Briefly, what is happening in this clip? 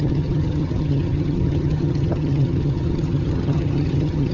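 Steady low rumble of a car driving on a wet road, heard from inside the cabin: engine and tyre noise.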